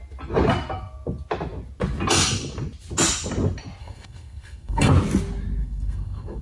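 Steel tow bar box section knocking and scraping against the car's underside brackets as it is positioned and bolted up on a transmission jack: a few separate clunks and scrapes, the loudest two near the middle, and a dull thud about five seconds in.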